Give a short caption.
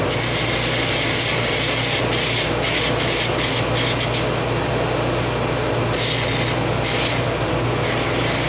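Pneumatic drum sander running with a steady motor hum while a small wood piece is pressed against its abrasive sleeve. The rasping sanding hiss comes and goes in spells as the piece is pressed on and lifted off.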